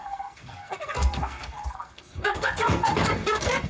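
Cobb 500 broiler chickens clucking and squawking while a bird is caught in a cage, with low handling thumps. The calls get louder and denser about halfway through.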